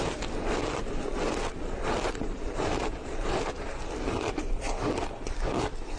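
Crushed ice being chewed close to the mouth: a rapid, continuous run of crisp crunching bites.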